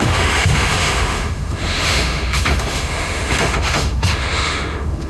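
Scattered soft knocks and clicks of footsteps on a motorhome floor and of the phone being handled, over a low steady rumble; one knock a little past four seconds in is the loudest.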